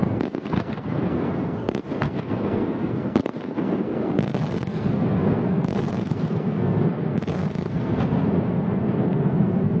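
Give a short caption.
Daytime fireworks: salute shells bursting into many small reports, a dense, unbroken barrage of overlapping bangs and cracks.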